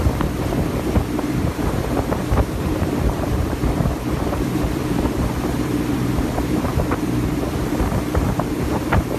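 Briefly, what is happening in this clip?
Ferry's engine running steadily under way, with water rushing past the hull and wind on the microphone.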